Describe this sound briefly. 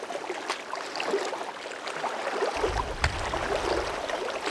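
Water lapping and splashing, a fine crackly trickle of small splashes.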